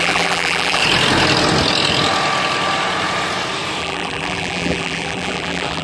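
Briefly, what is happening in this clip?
Diesel tractor engine running under load while hauling two fully loaded sugarcane trailers past.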